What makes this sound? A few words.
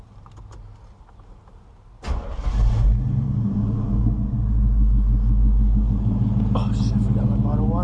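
truck engine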